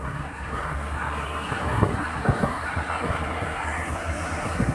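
Motor scooters riding along together: a steady engine hum with road and wind noise, with a few brief louder swells.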